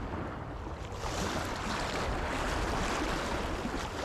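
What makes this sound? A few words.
waves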